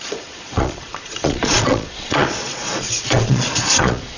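Wooden handle of a plywood woodworker's vise being turned, sliding and knocking in the iron pipe tee on the vise screw: an uneven run of wooden knocks and short scrapes, the loudest about two and a half seconds in.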